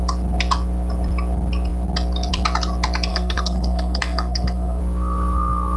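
A quick, irregular run of light clicks for about four and a half seconds, like typing, over a steady low hum. A steady high tone starts about five seconds in.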